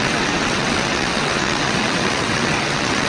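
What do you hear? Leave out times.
Steady rush of the Brooks River's flowing water and falls, an even unbroken roar.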